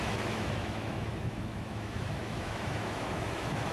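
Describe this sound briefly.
Ocean surf washing up over a sandy beach.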